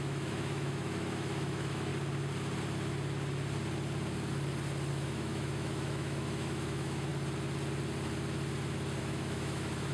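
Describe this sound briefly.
Tow boat's inboard engine running at a steady pitch, with the rush of water from the wake.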